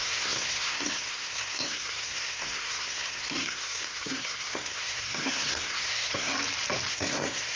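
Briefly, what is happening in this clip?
Chopped onion frying in hot mustard oil with cumin seeds in a kadhai: a steady sizzle, with the scrape and clack of a spoon against the pan at short, irregular strokes as it is stirred.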